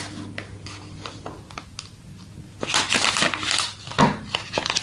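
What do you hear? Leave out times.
Foil-lined plastic snack pouch being crinkled and torn open by hand.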